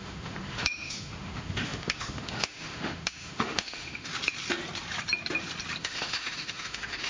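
Steel hammer tapping a punch against a gear and bearing removed from a Kubota DC105X combine harvester, giving irregular, ringing metal-on-metal clinks that start about half a second in.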